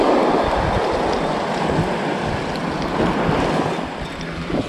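Small surf washing up the sand, a steady wash loudest in the first second, with wind buffeting the microphone.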